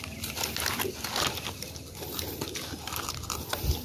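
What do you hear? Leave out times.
Dry leaves and fabric rustling and crackling as hands work a scarecrow's palm-frond frame, with scattered faint clicks and crunches.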